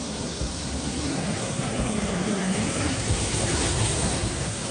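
High-pressure water jets of a touchless automatic car wash spraying onto the car's windows and body, heard from inside the cabin. It is a steady rushing spray that grows louder as the jets sweep closer, loudest about four seconds in.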